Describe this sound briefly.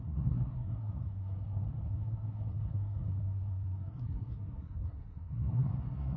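The 2.3-litre straight-six of a 1967 Mercedes-Benz 230 (W110), heard from inside the cabin while driving.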